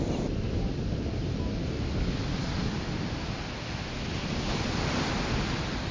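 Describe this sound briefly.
Ocean surf breaking on the shore, swelling and easing, with wind rumbling across the microphone.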